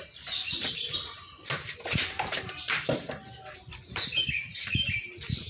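Small birds chirping, with a few sharp knocks and clatters in the middle.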